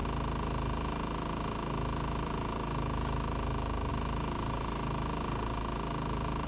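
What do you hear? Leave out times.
Steady low hum inside a van's cab, with the engine idling.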